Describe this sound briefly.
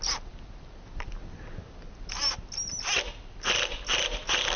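Cordless drill driving a screw into a wooden spacer block, run in repeated short bursts of the trigger.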